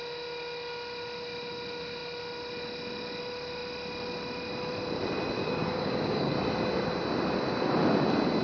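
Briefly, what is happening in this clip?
RC helicopter in flight, heard from its onboard camera: a steady high motor-and-rotor whine with a slight dip in pitch now and then.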